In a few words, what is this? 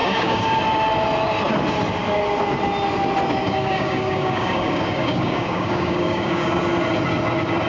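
train traction motor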